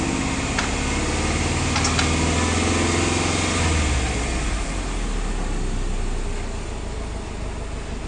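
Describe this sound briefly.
Subaru Impreza WRX STI A-Line's turbocharged 2.5-litre flat-four (boxer) engine running at idle in park.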